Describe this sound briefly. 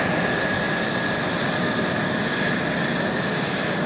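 Jet engines running at taxi idle as Mitsubishi F-2 fighters roll past: a steady rush with a high turbine whine held on one pitch.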